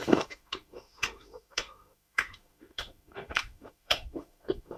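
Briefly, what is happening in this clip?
Close-miked chewing and crunching of a hand-eaten mouthful of fried pork, rice and leafy greens.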